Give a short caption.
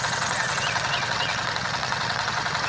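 Miniature gasoline engine running steadily, driving a small water pump, with water from the outlet hose splashing into the pond.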